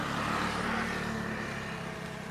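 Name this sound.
motorcycle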